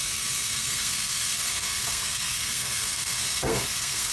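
Chopped onions sizzling steadily in hot olive oil in a stainless steel pan, at the start of caramelizing. A single short knock comes near the end.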